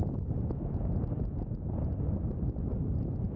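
Wind buffeting the microphone: a loud, steady, low rumble with no clear tones, and a few faint clicks.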